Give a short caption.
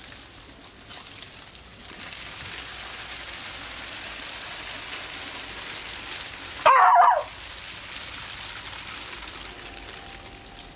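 Garden hose sprinkler spraying water with a steady high hiss while an Irish Terrier puppy snaps at the jets.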